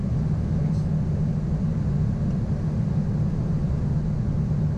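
Steady flight-deck noise of a jet airliner on final approach: a constant low drone of airflow and engines, with no change in level.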